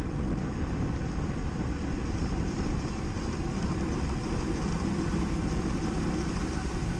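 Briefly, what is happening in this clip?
Steady wind rush over the microphone of a camera carried on a road bike riding at race speed, heaviest in the low end.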